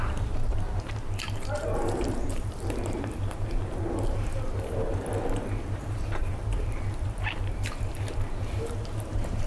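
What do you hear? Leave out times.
Close-miked chewing of chicken curry and rice, with wet mouth sounds and scattered sharp clicks, and fingers squishing the rice and curry on the plate.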